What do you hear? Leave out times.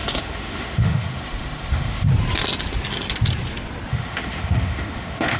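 Irregular clicks and knocks of plastic and metal parts being handled as a radiator and its plastic cooling-fan shroud are fitted into the support bracket.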